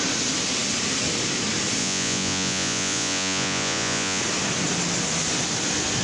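Steady, loud, unbroken machinery noise of a scrap steel handling hall, with a faint low hum under it and no distinct clangs or impacts.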